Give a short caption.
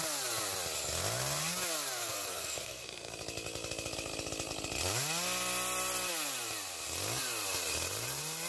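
Gasoline chainsaw running steadily.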